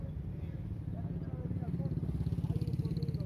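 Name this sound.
engine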